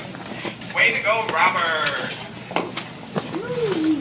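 An indistinct voice speaking briefly about a second in, then a drawn-out vocal sound that rises and falls in pitch near the end, with scattered light clicks in between.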